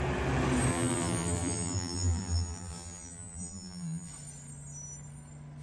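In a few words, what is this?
garbage truck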